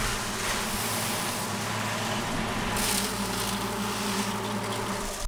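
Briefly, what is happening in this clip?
Roasting soybeans rattling and scraping against a large iron wok as they are stirred with a wooden stick.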